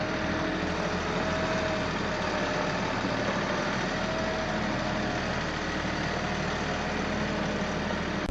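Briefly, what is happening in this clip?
Farm tractor engine running steadily at low speed as the tractor drives slowly past, with a faint steady whine over the engine note.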